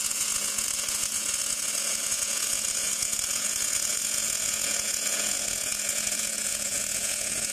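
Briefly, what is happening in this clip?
A steady electrical hum.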